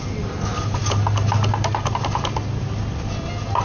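Plastic Lego bricks of a vending-machine mechanism clicking and rattling as it is worked: a click, then a quick run of about a dozen clicks, then one sharper click near the end.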